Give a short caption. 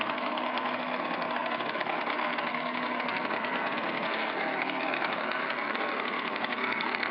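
Yamaha Aerox 50cc two-stroke scooter engine idling steadily.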